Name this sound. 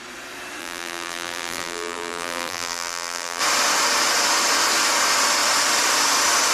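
vacuum cleaner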